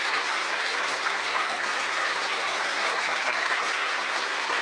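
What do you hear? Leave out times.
Audience applauding, breaking out as the last note of a piece ends. The applause holds steady.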